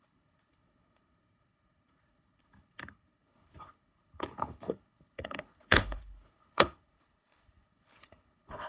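Scattered clicks and knocks of hands handling a small plastic storage container of embossing powder, being snapped closed and set aside, after a quiet start. A dull thump and a sharp click a little past the middle are the loudest.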